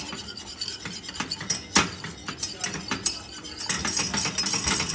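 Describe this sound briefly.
Wire whisk clinking fast against the inside of a stainless steel saucepan, stirring rice vinegar, sweetener and salt until the powder dissolves.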